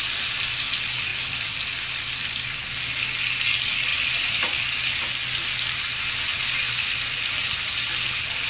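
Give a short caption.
Oil sizzling steadily as pieces of snake gourd shallow-fry in a pan, half-cooking until the skin shrinks, with a steel spoon turning them now and then.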